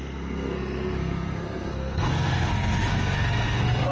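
Road traffic: a steady low engine hum, cut off abruptly about two seconds in by a louder, rougher traffic rumble.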